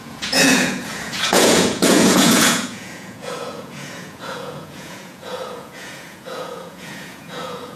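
80 kg barbell with black rubber bumper plates dropped from overhead onto a floor mat, hitting about one and a half seconds in and bouncing once more. Then heavy panting, about one breath a second.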